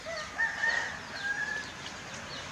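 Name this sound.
rooster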